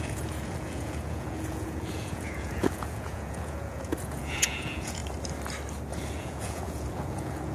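Wind noise on the microphone and footsteps on a dirt path, with three brief faint clicks about three, four and four and a half seconds in.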